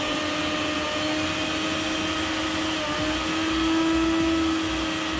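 New Bajaj Ninja 500-watt mixer grinder motor running empty with no jar fitted: a steady motor whine. It rises slightly in pitch and gets a little louder about three seconds in, as the speed knob goes from speed 1 to speed 3.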